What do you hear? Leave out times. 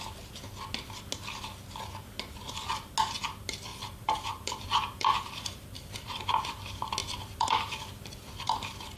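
A small spoon stirring and scraping flock powder inside a small glass jar: irregular gritty scraping strokes with sharper clicks of the spoon against the glass here and there.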